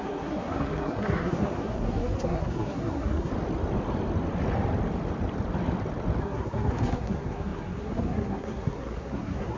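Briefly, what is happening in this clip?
Wind rumbling on the microphone while riding a bicycle.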